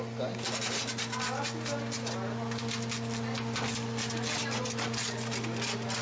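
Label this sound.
pizza cutter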